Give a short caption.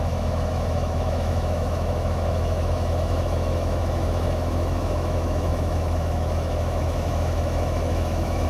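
Tractor-driven wheat thresher running steadily at working speed, powered by a Massey Ferguson 385's diesel engine: a low, even engine drone under the machine's steady running noise.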